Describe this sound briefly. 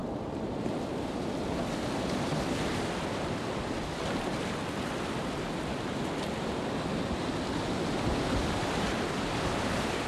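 Class IV whitewater rapids rushing and splashing close around a kayak, as a steady roar of water.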